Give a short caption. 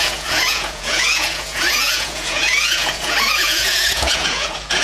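Maisto RC monster truck's electric drive motor and gearbox whirring, first in short bursts.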